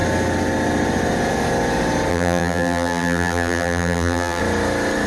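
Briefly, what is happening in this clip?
Supermarket refrigeration rack compressors running together: a loud, steady machine-room drone with a strong low hum and a few steady whining tones above it.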